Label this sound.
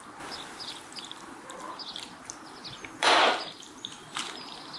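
knock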